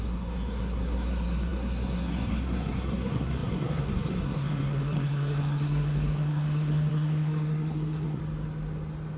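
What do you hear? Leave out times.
1998 Peterbilt 379's diesel engine running as the truck drives along, heard from inside the cab.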